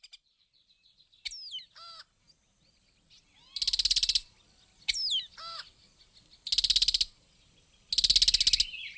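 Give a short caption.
Birds calling in a series of separate calls.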